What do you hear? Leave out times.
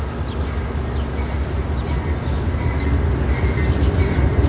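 Railroad grade-crossing warning bell ringing.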